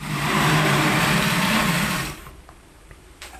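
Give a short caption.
A wet whetstone rubbing and scraping as it is settled into its wooden holder.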